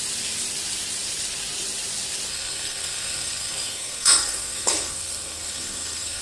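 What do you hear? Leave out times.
Karonda and green chilli sabji sizzling softly in a kadhai, with sharp metal clanks of a steel plate lid and a steel ladle against the pan as the lid comes off and the vegetables are stirred. A quick cluster of clanks comes early.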